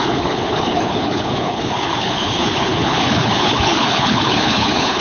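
A concrete wall collapsing under a toppling concrete mixer truck: a loud, continuous crash of falling concrete panels and debris lasting several seconds.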